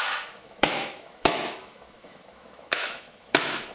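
Plastic jar lids knocked down hard against a plastic-covered worktop to release steamed sago papads from them, five sharp knocks in all: three in quick succession, then two more.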